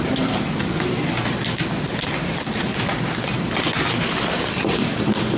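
Folded paper plane being handled and pressed: faint paper crinkles and small taps, growing more frequent about a second in, with a few sharper clicks near the end.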